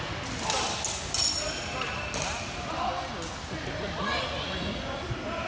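Reverberant hall babble of distant voices, broken by several sharp clacks, a few leaving a brief high metallic ring: steel training longswords clashing in a nearby bout.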